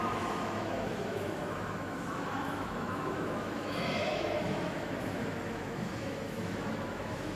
Berlin, Urbanstr., Nachbarschaftshaus - stairway area
Nachbarschaftsshaus, entry hall, stairway, ambience